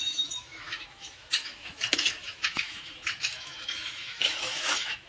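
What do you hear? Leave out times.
Kitchen handling sounds: a spoon scraping and clinking on a plate as cabbage-and-mayonnaise filling is spread onto a flatbread, with rustling.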